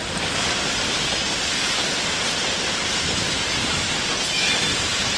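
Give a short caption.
Gondola wagons of a long freight train rolling past, wheels clattering over rail joints and points.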